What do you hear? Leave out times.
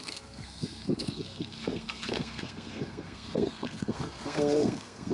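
Irregular rustling and crunching from footsteps on dry grass and from handling a padded nylon rifle case laid on the ground, its flap and contents being pulled open.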